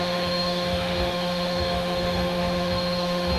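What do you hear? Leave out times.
A steady machine hum with one unchanging pitch and its overtones, over an uneven low rumble like wind on the microphone.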